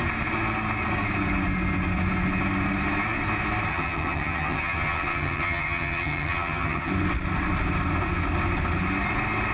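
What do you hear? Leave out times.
Racing snowmobile engine running at high revs, steady and loud, with its drive clutches and belt spinning.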